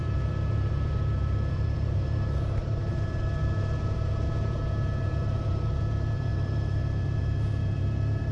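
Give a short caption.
Helicopter in flight, heard from inside the cockpit.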